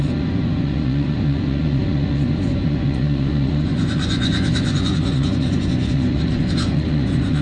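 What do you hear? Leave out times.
A steady low mechanical hum.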